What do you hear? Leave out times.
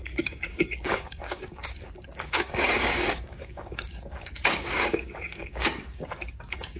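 Close-miked eating of spicy fire noodles and Yanbian-style spicy squid: wet chewing and lip smacks, with several longer noodle slurps.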